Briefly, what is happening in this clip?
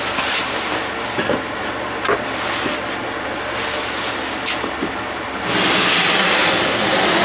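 Plywood panels being slid and set into a dry-fitted shelf box: wood rubbing and scraping on wood.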